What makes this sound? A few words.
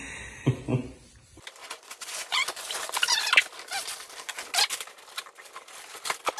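wrapping paper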